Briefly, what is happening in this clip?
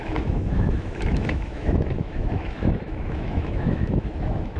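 Mountain bike riding fast over a rough dirt trail: wind buffeting the microphone over a low tyre rumble, with frequent short knocks and rattles from the bike hitting bumps.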